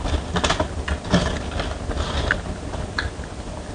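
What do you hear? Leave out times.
A person eating instant noodles close to the microphone: slurping and chewing mixed with irregular sharp clinks of a spoon and fork against a stainless steel tray. A steady low hum runs underneath.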